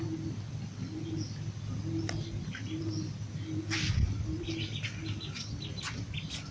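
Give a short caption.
Ducklings peeping: many short high chirps, some in quick falling runs, over a steady low hum.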